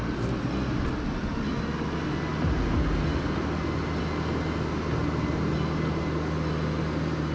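Case IH 75C tractor's diesel engine running steadily as the tractor drives down the trailer ramps onto the road, with a couple of low thumps about three seconds in.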